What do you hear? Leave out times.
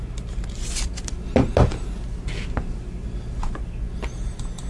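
Trading cards and plastic card holders being handled on a table.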